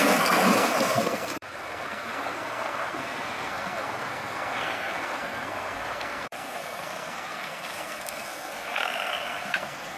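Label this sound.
river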